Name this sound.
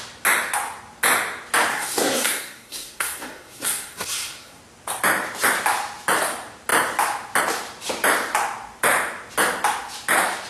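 ping pong ball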